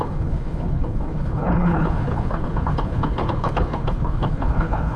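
Quick metallic clicks and rattles, bunched together about three to four seconds in, as parts of a VW A3 shifter linkage are wiggled and pulled loose by hand, over a steady low rumble.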